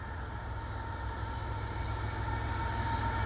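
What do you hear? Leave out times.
CN freight train approaching: the low rumble of its diesel locomotives grows steadily louder as they near.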